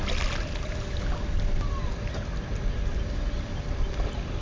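River water sloshing around a microphone held just above the surface, with a steady low rumble. A short sudden sound that falls in pitch comes right at the start.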